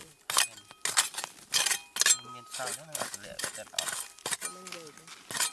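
Steel hand trowel digging in dry, stony soil: a quick series of sharp clinks and scrapes as the blade strikes and drags over rocks, a few hits leaving a brief metallic ring.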